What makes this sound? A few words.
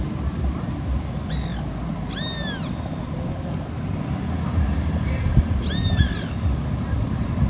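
animal call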